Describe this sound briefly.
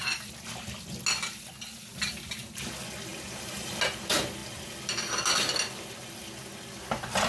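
Kitchen work: utensils, pots and dishes clinking and knocking at irregular moments over a steady background noise.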